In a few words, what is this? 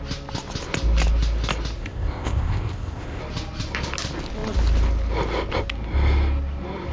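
breathing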